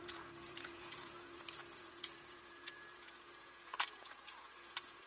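Small metal clock parts clinking against each other and the plastic tub as they are stirred by hand in a cleaning bath: sharp, irregular clicks, a dozen or so.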